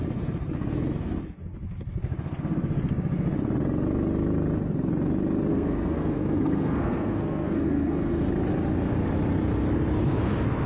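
Go-kart's small engine running at speed. It drops off sharply about one and a half seconds in, then revs back up with rising pitch over a couple of seconds and holds high revs.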